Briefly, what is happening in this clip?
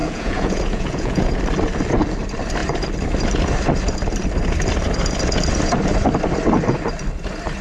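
Mountain bike rolling fast down a dirt forest trail: tyres rumbling over the ground and the bike rattling with a constant clatter of small knocks, with wind rushing on the microphone.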